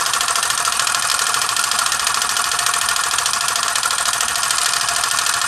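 Film projector running: a rapid, even mechanical clatter.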